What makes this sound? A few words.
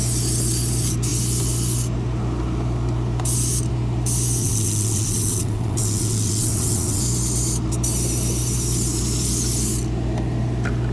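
steam cleaner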